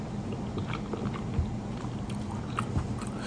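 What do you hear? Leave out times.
A person chewing a mouthful of jjapaghetti black-bean-sauce noodles with scattered small wet mouth clicks and smacks. A steady low hum runs underneath.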